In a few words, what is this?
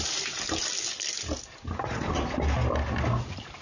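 pig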